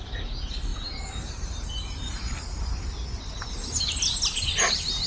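Small songbirds singing, with scattered high chirps and then a quick, busy run of chirps and downward-sweeping notes about four seconds in, over a steady low rumble.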